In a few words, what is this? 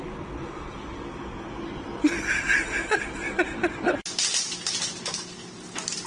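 dog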